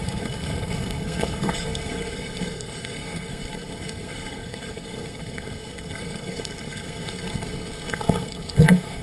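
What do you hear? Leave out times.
Steady rush and wash of water along the hulls of a small Hobie Cat catamaran sailing through a choppy sea, swelling slightly now and then.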